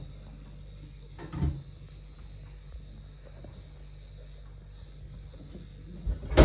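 Kitchen handling sounds over a low steady hum: a single knock about one and a half seconds in, then a loud clatter of cookware near the end.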